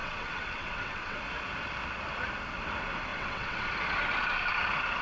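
Steady traffic and riding noise picked up by a camera on a moving bicycle, swelling briefly about three and a half seconds in as a city bus passes close alongside.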